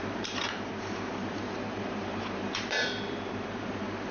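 A few metal clinks of a stainless steel potato ricer against a stainless steel bowl: a pair about half a second in, then a louder one about two and a half seconds in that rings on briefly, over a steady low hum.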